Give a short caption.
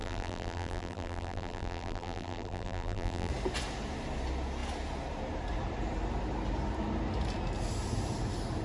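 Low, steady rumble of a car's engine and tyres heard from inside the cabin while driving.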